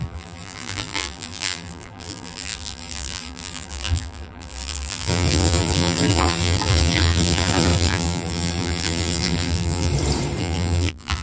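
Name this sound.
knife chopping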